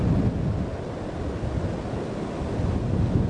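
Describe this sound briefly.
Fast-flowing river current, a steady rush of water.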